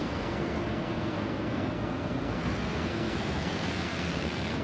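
Several motocross bikes racing together on a dirt track, their engines blending into a loud, steady, continuous noise.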